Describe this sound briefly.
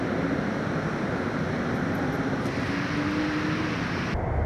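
Road traffic: a steady rush of passing cars with an engine hum that rises and falls in pitch.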